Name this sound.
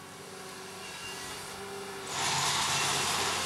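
excavator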